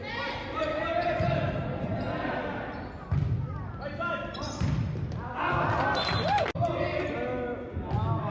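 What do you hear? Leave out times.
Players and spectators shouting and cheering through a volleyball rally, with the ball being hit and bouncing off the hard floor now and then, echoing in a large gymnasium.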